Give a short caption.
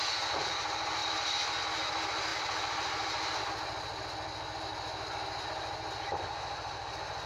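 Sawmill vertical band saw running and cutting lengthwise through a thick timber board: a loud, steady hissing whine of the blade in the wood.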